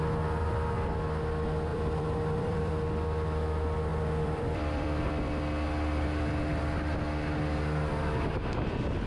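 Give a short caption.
A pontoon boat's motor running under way at steady cruising speed, with wind on the microphone.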